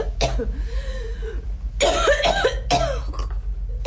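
A woman coughing and choking, in two fits of strained, gasping coughs, the second starting about two seconds in: food gone down the wrong pipe.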